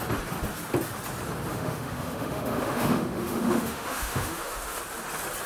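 Metal wire-mesh roll cage rattling and rolling as it is handled and pushed, with a couple of sharp knocks about half a second in.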